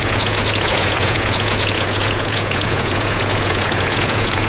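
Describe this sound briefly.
Chicken curry gravy simmering and sizzling in a kadai on a gas stove.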